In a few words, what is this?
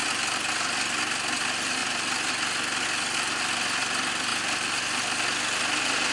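sawmill engine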